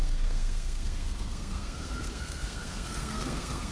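Large fire burning, a steady noisy roar and crackle that slowly grows quieter. A faint distant siren wails once, rising about a second in, then falling slowly toward the end.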